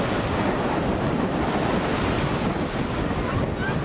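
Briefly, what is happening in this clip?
Wind buffeting the camcorder microphone over small waves washing onto a lake beach.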